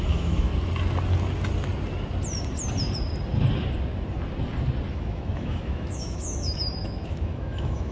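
Outdoor ambience with a steady low rumble. Twice a small bird gives a quick run of about three high, thin notes, each falling in pitch, about two and a half seconds in and again about six seconds in.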